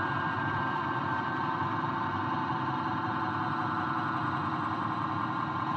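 Steady engine and road noise of a Mercedes-Benz car, heard from inside the cabin while it cruises.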